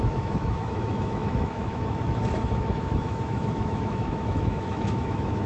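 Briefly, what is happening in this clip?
Wind buffeting the microphone over an idling engine.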